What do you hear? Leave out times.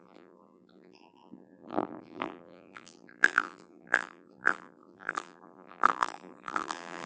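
Slate pencil being bitten and chewed.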